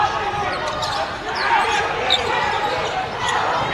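Basketball arena ambience: a basketball being dribbled on the hardwood court over the low murmur of the crowd, with a couple of brief high squeaks.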